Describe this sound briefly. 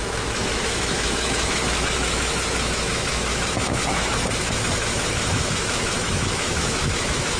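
Subaru Impreza Sport 1.6i-L's 1.6-litre horizontally opposed four-cylinder engine idling, heard over the open engine bay.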